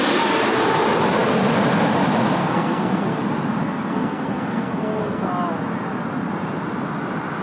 Manchester International Airport - Ringway Road
On Ringway Road, facing runway 23R.
Greater Manchester, UK, 21 September 2010